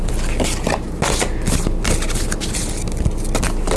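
A deck of oracle cards being shuffled by hand: a scattering of short clicks and snaps from the cards, the loudest about a second in.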